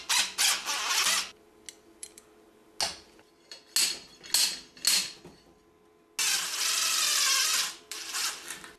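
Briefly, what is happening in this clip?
A cordless drill drives a screw into a stuck axle pinion seal in short bursts.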